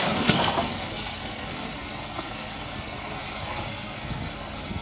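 A loud, rough noise with clicks that dies away about a second in, then a vehicle engine running steadily in the background.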